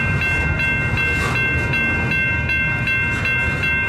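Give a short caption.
Intermodal freight train of container well cars rolling past at street level: a steady rumble of wheels with scattered clicks over the rail joints. A steady high-pitched ringing is held throughout.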